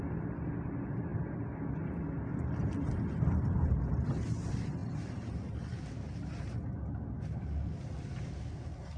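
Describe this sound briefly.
Car engine and road noise heard from inside the cabin while driving, a steady low hum.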